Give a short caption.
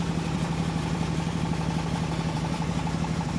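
Homemade band sawmill running with its blade cutting lengthwise through a teak log, a steady machine drone.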